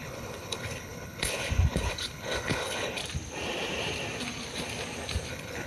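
Footsteps and rustling on a leaf-littered forest path, with a few sharp clicks, the loudest a single crack a little under one and a half seconds in.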